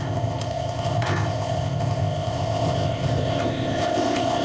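Titan Model 350 Pro-Feed hinged steel belt parts conveyor running: a steady mechanical hum, with a single sharp clank about a second in.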